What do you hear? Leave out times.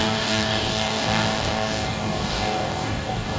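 Engine of a radio-controlled model plane flying overhead.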